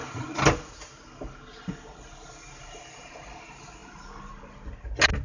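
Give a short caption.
Knocks and bumps of someone climbing into a wheel loader's cab over steady background noise.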